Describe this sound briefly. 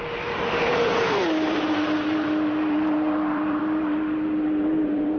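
A car going past at high speed.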